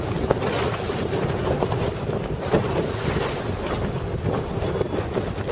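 Steady wind buffeting the microphone over choppy open water, with small waves splashing.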